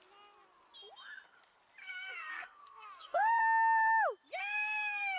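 A spectator at a paddling race shouting long, drawn-out, high-pitched cheers. The loudest is a held call about a second long a little past halfway, followed by a slightly lower one near the end.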